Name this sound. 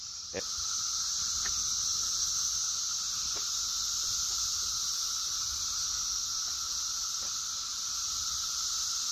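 cicada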